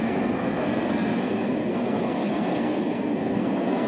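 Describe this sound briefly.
Freight train of covered sliding-wall wagons and open wagons passing close by: a loud, steady rumble and rattle of wheels and wagon bodies, with a thin, steady high squeal of wheels over it.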